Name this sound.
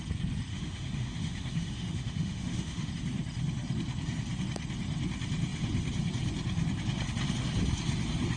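engine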